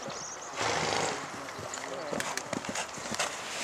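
A young horse's hooves beating on the sand of an arena as it canters over a low fence and on, with a louder rush of noise about a second in and irregular hoof clicks after.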